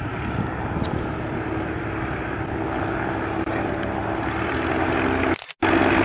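Propeller engines of three vintage Curtiss airplanes, including the JN-4H Jenny biplane, droning steadily as they pass overhead together, growing a little louder. The sound cuts out for a moment near the end, then comes back louder.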